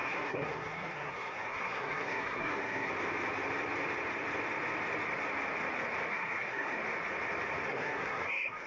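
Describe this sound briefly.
Heavy diesel engines of a Cat 988F wheel loader and a Cat 775E haul truck running loud and steady, with a constant high whine over the engine sound.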